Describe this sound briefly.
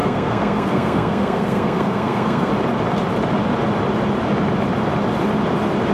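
E5-series Shinkansen running at speed through a tunnel, heard from inside the passenger cabin: a loud, steady rush of wheels and air with a low hum.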